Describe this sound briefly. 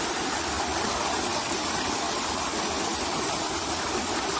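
Shallow rocky stream rushing and splashing over boulders in a loud, steady rush of white water.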